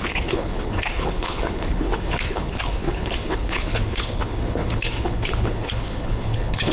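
Close-miked chewing of braised baby octopus: wet, sharp clicks and crunches from the mouth, a few each second at an uneven pace. Two short, louder rushes of noise come near the end.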